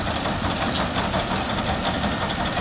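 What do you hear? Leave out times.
Engine of a Standard combine harvester running steadily as the machine cuts standing paddy, growing gradually louder as it comes closer.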